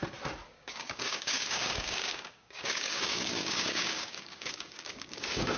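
Shoebox tissue paper crinkling and rustling as it is pulled back off a pair of sneakers, in several bursts with a short pause about two and a half seconds in.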